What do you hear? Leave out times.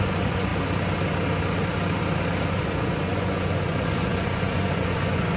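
Steady, unchanging background drone.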